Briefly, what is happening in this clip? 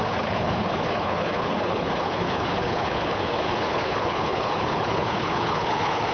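RS-25 liquid-fuel rocket engine firing on a test stand: a loud, steady rushing noise of the exhaust that holds evenly without breaks.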